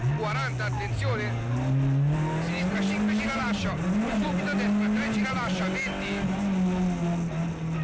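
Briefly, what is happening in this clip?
Rally car's engine heard from inside the cabin under hard driving, the revs climbing and dropping over and over through gear changes.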